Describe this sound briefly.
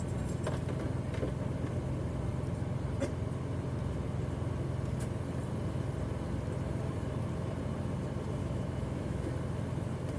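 Fire engine running steadily at the fireground, a low, even engine drone, with a few faint clicks.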